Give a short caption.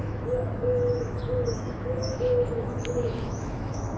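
Birds calling.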